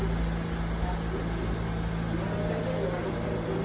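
R68 subway train standing at the station platform, giving off a steady low hum with a rumble beneath.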